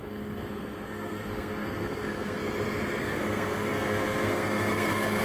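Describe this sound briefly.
Fendt 720 tractor engine running steadily under load while driving front and rear disc mowers through standing hay. It grows steadily louder as the tractor approaches.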